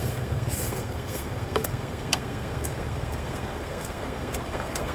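Sounds of eating at a meal table: scattered light clicks and brief rustles from food and dishes being handled, the sharpest click a little over two seconds in, over a steady low hum.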